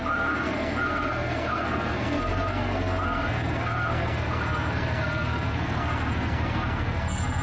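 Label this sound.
reversing beeper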